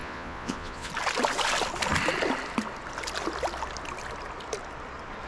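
Water splashing and trickling as a landed fish is handled in the river water, busiest from about one to two and a half seconds in, then settling to a steady river rush.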